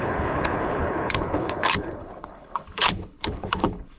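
The bolt of a Savage Axis .308 bolt-action rifle being worked, with a few sharp metallic clicks and clacks after a brief rustle. The loudest clack comes about three seconds in.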